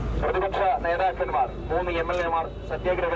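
A man speaking in Malayalam into a handheld microphone, starting about half a second in after a short pause, over a steady low rumble.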